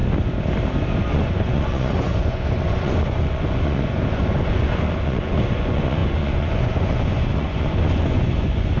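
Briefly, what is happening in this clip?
Wind buffeting the microphone: a loud, steady rumble with a faint hum underneath.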